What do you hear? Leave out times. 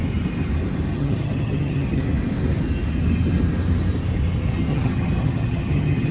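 Double-stack intermodal freight train's well cars rolling past: a steady rumble of steel wheels on rail.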